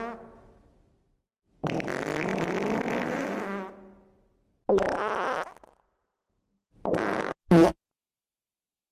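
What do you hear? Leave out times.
A run of five fart noises with silences between them. The first is long and dips in pitch before rising again.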